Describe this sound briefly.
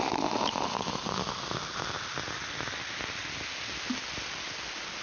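Liquid being poured.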